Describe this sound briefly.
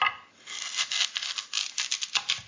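Salad being made by hand: a plastic food container and its lid handled against a ceramic bowl, a knife cutting an apple on a wooden cutting board, and packaging rustling. These come as separate clatters, taps and short rustles, with brief quiet gaps between them.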